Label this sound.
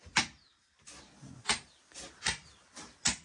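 stones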